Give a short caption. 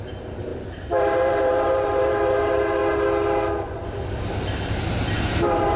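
Amtrak Genesis diesel locomotive's horn sounding as the Auto Train approaches at speed: one long blast.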